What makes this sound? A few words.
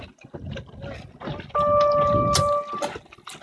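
horn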